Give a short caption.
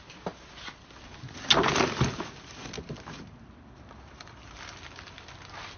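Handling noises: scattered light knocks and rustles.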